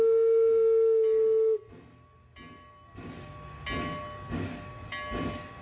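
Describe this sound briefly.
Small 4-4-0 steam locomotive sounding two whistle blasts.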